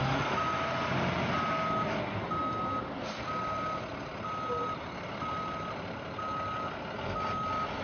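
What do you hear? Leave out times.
Hi-rail work truck reversing.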